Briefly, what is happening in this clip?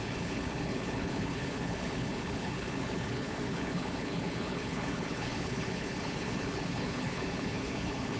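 Truck engine idling steadily, a low hum heard from inside the cab.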